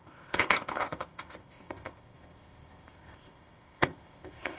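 Scattered light clicks and taps of a metal tool and parts being handled inside a microwave oven's sheet-metal cabinet, a few at a time, with a small cluster near the end.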